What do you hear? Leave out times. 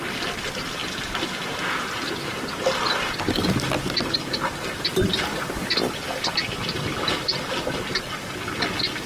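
African elephants drinking at a waterhole: faint water splashing and dripping as they draw water with their trunks.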